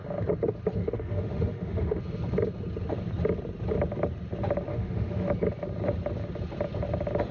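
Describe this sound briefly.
R32 subway car running along elevated track, heard from the front window: a steady rumble of wheels and running gear with frequent clacks as the wheels pass over the rail.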